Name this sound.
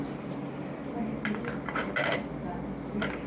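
water tap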